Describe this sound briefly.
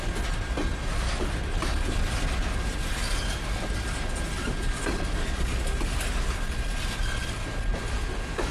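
Empty covered-hopper grain cars of a freight train rolling slowly past: a steady low rumble with the wheels clicking over rail joints, and a thin steady high tone over it.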